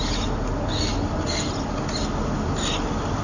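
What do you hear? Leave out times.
Street traffic running by with a steady low rumble, with a series of short high chirps or squeaks scattered through it.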